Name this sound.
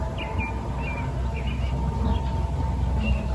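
bird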